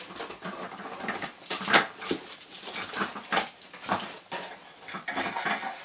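Cardboard box and packaging rustling and knocking in irregular bursts as a lamp is handled and lifted out of it.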